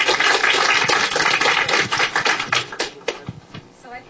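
Audience applauding, the clapping dying away about three and a half seconds in.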